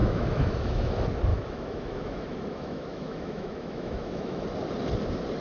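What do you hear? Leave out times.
Wind gusting on the microphone over the steady wash of sea surf.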